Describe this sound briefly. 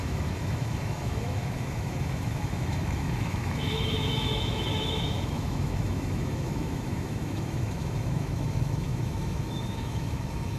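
Street traffic on a wet road: motorbikes and a car pass, their engine and tyre noise swelling and fading.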